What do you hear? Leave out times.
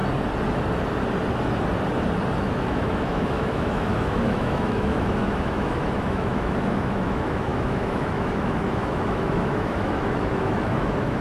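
Steady station-platform noise beside a standing Shinkansen train, with a faint steady hum underneath.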